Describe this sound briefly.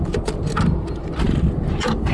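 Blue tits and great tits pecking and scrabbling at seeds on a wooden feeder tray: a rapid, irregular run of sharp taps, clicks and scrapes.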